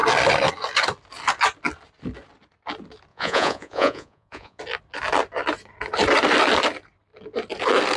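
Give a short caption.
Inflated latex modelling balloons squeaking and rubbing against each other as they are handled, twisted and locked into a balloon head mask. The squeaks come in irregular bursts.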